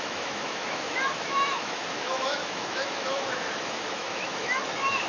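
Brook water running with a steady, even hiss. Brief high-pitched voices sound over it a few times.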